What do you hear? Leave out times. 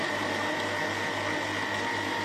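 Countertop blender with a glass jar running steadily, blending gram flour and water into a thin batter: a steady high whine over a low motor hum.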